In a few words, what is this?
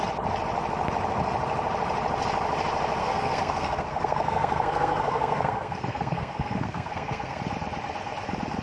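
boat engine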